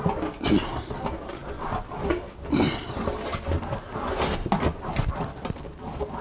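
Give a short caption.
An English wheel rolling a sheet-metal Austin-Healey rear guard panel back and forth.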